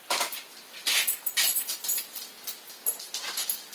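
Craft supplies being handled on a cluttered table: a sharp knock about a third of a second in, then a run of short rustles, scrapes and light clatters as items are moved and picked up.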